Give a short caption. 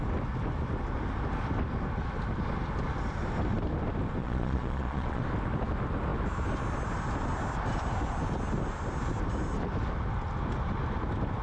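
Steady wind rush buffeting the microphone of a camera mounted on a road bike riding at speed, mixed with tyre and road noise and cars driving past in the next lane.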